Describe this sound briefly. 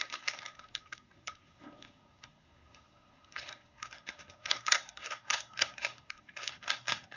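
A plastic 3x3 Rubik's cube being turned by hand during a solve.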